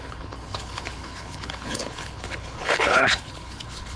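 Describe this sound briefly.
Light rustling and scattered soft clicks of a small cardboard box and its contents being handled and opened by gloved hands.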